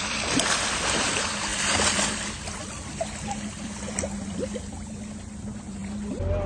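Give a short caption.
A boat's motor idling with a steady low hum over the wash of water.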